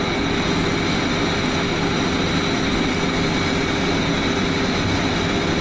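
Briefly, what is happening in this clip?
Steady background room noise: an even hiss with a faint hum, with no speech and no distinct events.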